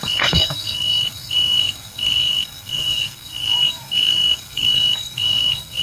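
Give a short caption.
A night insect calling.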